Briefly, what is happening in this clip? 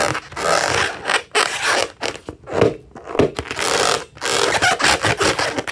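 Hands squishing and working foamy slime ingredients out of a rubber balloon into a plastic bowl.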